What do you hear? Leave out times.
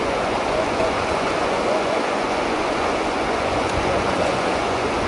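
Steady rush of moving water, with no distinct splashes standing out.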